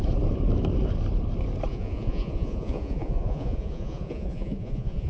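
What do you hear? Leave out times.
Steady low rumble of wind on the microphone aboard a boat under way, with water noise beneath.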